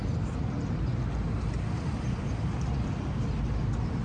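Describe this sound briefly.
Steady city traffic noise from cars driving past on the road.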